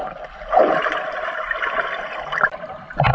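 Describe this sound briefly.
Swimming-pool water heard underwater: muffled swirling, gurgling water and bubbles.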